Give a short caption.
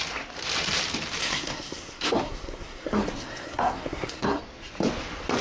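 Handling noise around a plastic bucket of tire-mounting paste.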